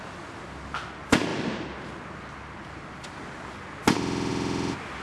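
Aerial fireworks bursting: a small crack about a second in, then a loud bang, and a second loud bang about four seconds in followed by a buzz lasting about a second, typical of swimming-fish effects.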